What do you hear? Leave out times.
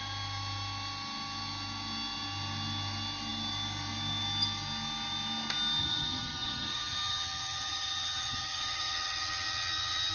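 AGB-3K attitude indicator's electric gyro running on three-phase 36 V 400 Hz power, a high whine that keeps slowly rising in pitch as the rotor spins up, over a steady low hum.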